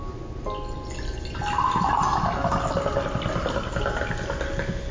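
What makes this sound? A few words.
pouring liquid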